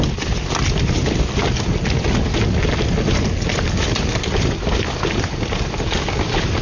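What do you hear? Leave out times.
Mountain bike riding down a rocky trail: the tyres roll and knock over loose stones and the bike rattles, a constant clatter of small knocks over a low rumble.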